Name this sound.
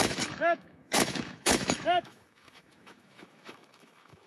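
rifle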